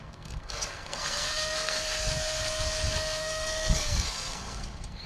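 Power drill backing out one of the screws holding the box fan's motor cover. The motor spins up about half a second in, holds a steady whine with a few low knocks, then winds down.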